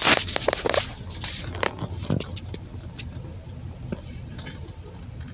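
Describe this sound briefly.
Low, steady road rumble inside a car's cabin.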